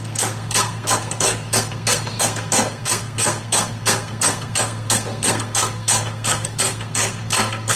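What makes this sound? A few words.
ratchet wrench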